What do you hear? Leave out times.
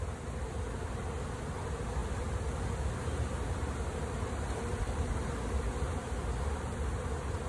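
A swarm of wild honeybees buzzing as it moves into a swarm trap: a dense, steady hum from thousands of bees clustered on the box and flying around it.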